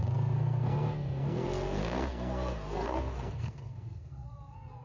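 Polaris RZR RS1 side-by-side's twin-cylinder engine revving hard under heavy throttle on a rock-ledge climb, in several rising and falling surges. The revs drop off about three and a half seconds in.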